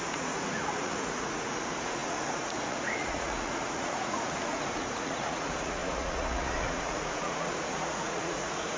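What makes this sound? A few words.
wind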